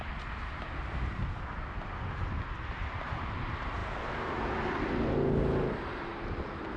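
Motor vehicle passing on the road: its engine note swells to its loudest about five seconds in, then drops away. Steady wind rumble on the microphone runs underneath.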